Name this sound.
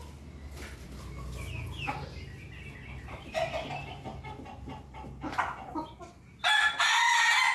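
rooster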